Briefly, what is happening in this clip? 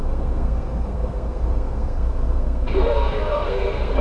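Steady low rumble inside the cabin of a car waiting at standstill, with a faint steady hum.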